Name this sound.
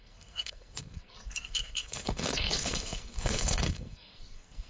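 bird wings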